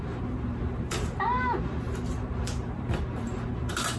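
A cat meows once, a short rising-and-falling call about one and a half seconds in, with a few faint clicks around it.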